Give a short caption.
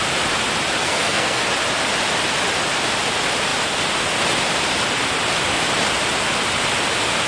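Steady, even hiss with no engine note, tones or separate events, strongest in the upper-middle range and unchanging throughout.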